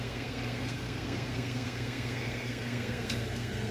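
Steady low mechanical hum of room tone, with one faint click a little over three seconds in.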